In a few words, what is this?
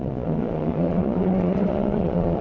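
car engine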